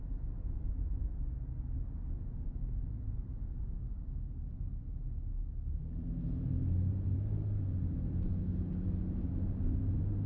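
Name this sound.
car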